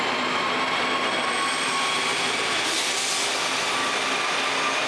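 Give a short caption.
Nova Bus RTS-06 transit bus with a Detroit Diesel Series 50 engine and Allison transmission pulling away from a stop and accelerating past close by, a whine climbing steadily in pitch over a heavy engine rumble.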